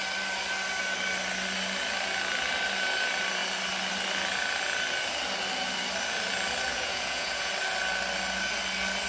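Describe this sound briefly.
Corded electric rotary polisher running steadily, its pad buffing car paint with polishing compound.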